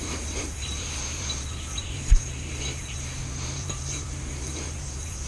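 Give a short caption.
A yoyo being played: faint rustling of string and sleeves over a low steady hum, with a few sharp clicks.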